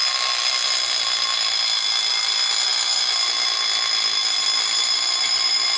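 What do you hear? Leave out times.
The alarm bell of a 1920s Jaeger eight-day travel alarm clock, ringing steadily. It was set off by advancing the clock's hands to the alarm setting.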